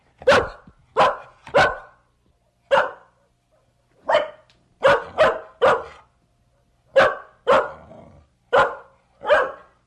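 Medium-sized dog barking: about fourteen barks, singly and in quick runs of two or three, with short pauses between them.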